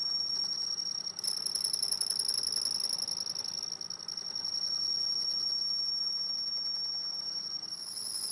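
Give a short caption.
Lathe spinning a repaired crankshaft while a spinning abrasive wheel polishes the rebuilt shaft end. A steady high-pitched squealing whine sits over the lathe's low running hum.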